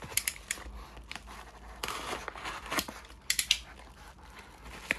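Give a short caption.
Mail packages being opened by hand: packaging tearing and crinkling, with scattered short rustles and taps of handling.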